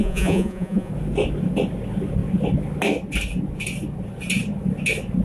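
Long-handled metal ladle striking and scraping against a large steel wok while stir-frying, about ten sharp clanks at an irregular pace over a low steady rumble.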